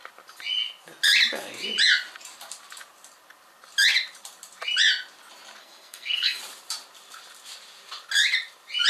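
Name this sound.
cockatiel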